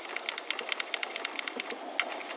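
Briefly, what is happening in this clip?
Cast-iron sole of a Record No. 5 hand plane being rubbed over wet 800-grit wet-and-dry paper to flatten it: faint gritty scratching made of many small ticks.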